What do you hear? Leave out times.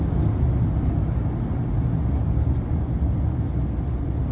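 Jet airliner's turbofan engines and runway rumble heard from inside the cabin.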